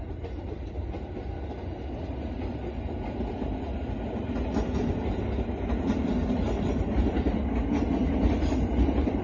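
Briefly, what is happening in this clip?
KRL Commuter Line electric multiple unit passing on the track.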